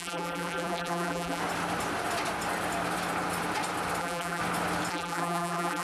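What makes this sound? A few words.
sawmill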